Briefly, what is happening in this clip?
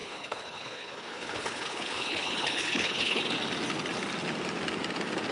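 16mm-scale live steam model locomotive and its train running on the layout's track, with a steady hiss.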